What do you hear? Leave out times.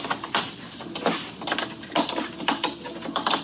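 Irregular light clicks and taps of a small screwdriver working at plastic boot trim and its clips, with a few sharper clicks among them.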